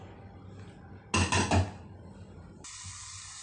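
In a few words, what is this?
frying oil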